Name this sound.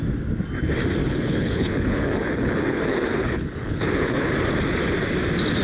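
wind noise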